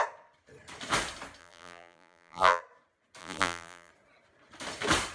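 Bulldog barking inside a wire crate: five loud barks spaced about a second apart.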